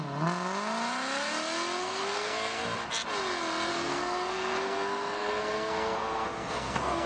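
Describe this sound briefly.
Aston Martin Vantage engine and exhaust accelerating hard away through the gears.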